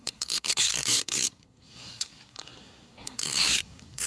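A jacket zipper being worked in short pulls, with a few quick clicks, a rasping pull about a second in, a single click, and another rasping pull near the end.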